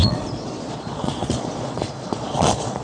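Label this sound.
footsteps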